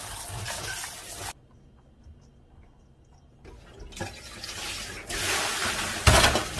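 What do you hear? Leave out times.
Kitchen tap water running into a stainless steel sink and bowl in several spells.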